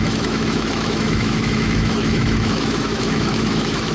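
Vehicle engine idling, a steady low hum with a constant droning tone, heard from inside the vehicle.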